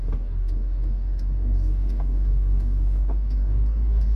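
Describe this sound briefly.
Cabin noise of a Mitsubishi Canter microbus's diesel engine pulling on a steep mountain road.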